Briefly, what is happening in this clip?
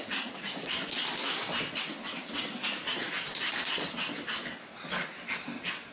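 A dog making quick, irregular breathy noises and whimpers.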